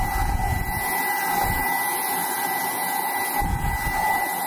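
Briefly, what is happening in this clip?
Dyson cordless stick vacuum running steadily with a high whine, sucking dust out of the base of a dryer.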